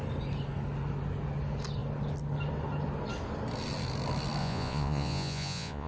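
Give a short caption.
Bicycle being ridden on a concrete road: wind rushing over the microphone and tyre noise.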